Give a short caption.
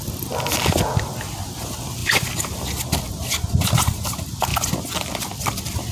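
Water sloshing and splashing in an inflatable hot tub as a person climbs in and settles into the water, with scattered knocks and taps along the way.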